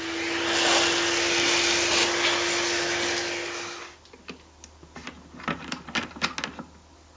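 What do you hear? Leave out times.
Drill press starting with a short rising whine and drilling through a steel plate with a resharpened twist drill bit, running steadily with cutting noise.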